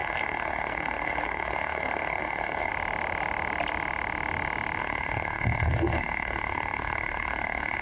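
Small camp stove burner hissing steadily under a pot of water. A couple of low knocks about five and a half seconds in, from handling gear.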